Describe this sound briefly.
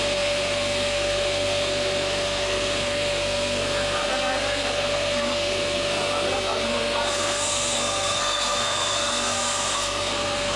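Sliding-table panel saw running steadily, its motor and blade giving a loud, even hum with one strong tone.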